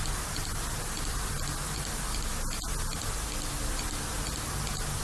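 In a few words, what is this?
computer mouse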